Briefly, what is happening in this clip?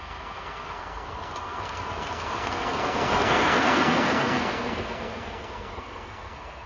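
Electric double-deck regional train passing.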